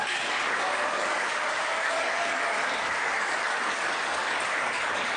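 Crowd applauding, a dense steady clapping that starts abruptly and thins out near the end.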